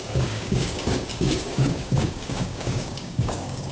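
Footsteps walking down a flight of indoor stairs, an even run of soft footfalls about three a second.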